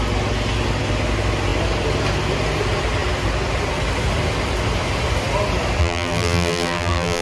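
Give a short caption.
Large diesel bus engine idling steadily, a continuous low rumble, with faint voices in the background.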